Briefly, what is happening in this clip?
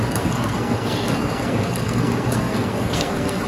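N-scale model train running along its track.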